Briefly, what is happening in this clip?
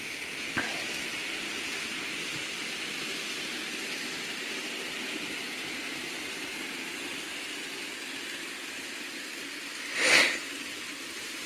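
N scale model train running on sectional track: a steady faint whirring hiss from the small motor and wheels on the rails.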